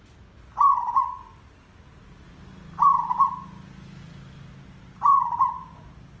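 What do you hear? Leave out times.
Zebra dove cooing its rolling challenge call, the tandang.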